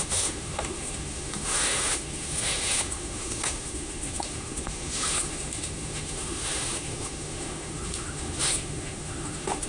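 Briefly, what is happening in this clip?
A knife cutting long purple brinjals (eggplants) held in the hand: quiet, scattered short cuts and scrapes through the flesh and skin.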